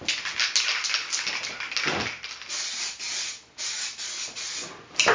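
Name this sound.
spray paint can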